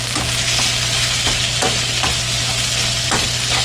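Sliced porcini mushrooms and onions sizzling in olive oil in a frying pan, stirred with a wooden spatula that knocks against the pan about five times. A steady low hum runs underneath.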